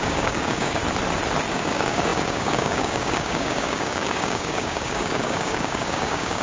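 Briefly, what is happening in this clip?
Heavy rain falling steadily on a wet dirt road and leafy plants: a dense, even hiss of drops.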